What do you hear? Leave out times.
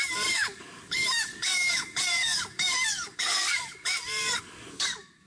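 Predator call sounding a shrill prey-distress squeal to call in coyotes.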